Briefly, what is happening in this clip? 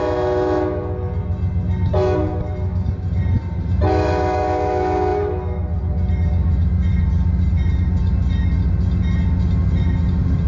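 Diesel locomotive horn blowing three blasts (long, short, long) as a Shore Line East train approaches.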